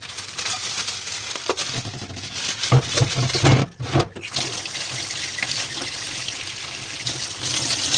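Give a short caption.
Kitchen tap running into a stainless steel sink as raw meat is rinsed in a steel bowl and a mesh colander.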